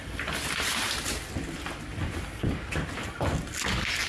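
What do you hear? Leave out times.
Plastic packaging crinkling and rustling in irregular bursts as packs of beef are lifted out of chiller bags and set down, with a few sharp knocks among them.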